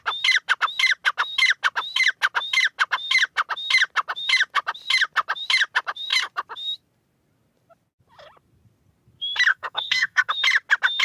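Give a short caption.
Grey francolin calling.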